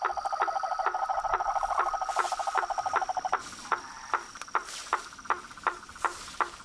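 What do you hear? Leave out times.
Frogs calling at night.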